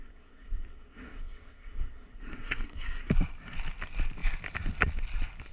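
Running footsteps thudding over forest ground, with undergrowth and leaves crunching and rustling underfoot, an uneven patter of steps that is busiest in the second half.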